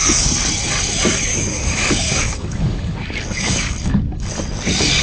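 Spinning reel being wound in, a mechanical whir that stops briefly twice, over a steady rumble of wind and water against the kayak.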